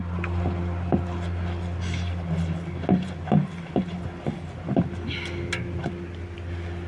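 Clothes being hand-washed in a metal basin: wet fabric sloshing and wrung, with a few sharp knocks against the basin, over a steady low hum.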